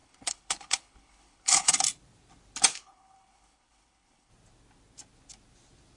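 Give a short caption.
Clicks and plastic clatter of a Sony TC-K81 cassette deck being loaded: the cassette door opens, a compact cassette clatters into the well, and the door snaps shut with a brief ring.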